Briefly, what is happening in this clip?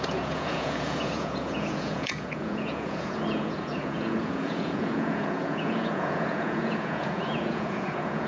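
A baitcasting reel's spool whines briefly as a cast goes out.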